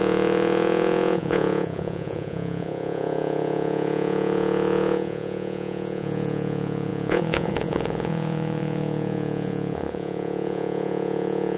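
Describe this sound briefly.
Yamaha MT-25 parallel-twin engine through an R9 full exhaust system, under way. The engine note rises in pitch and breaks off several times as the rider shifts gears.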